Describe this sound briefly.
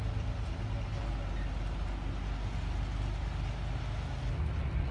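Steady low engine and road rumble of a Bustech CDI double-decker bus on the move, heard from inside the cabin.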